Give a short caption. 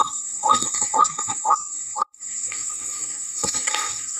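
White-breasted waterhens calling. First several birds' calls overlap in a dense chorus.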